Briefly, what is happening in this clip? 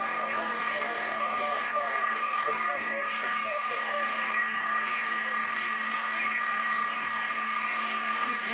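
Apartment building fire alarm sounding without a break, a steady tone at constant level, set off by smoke from cooking left on the stove. People talk over it.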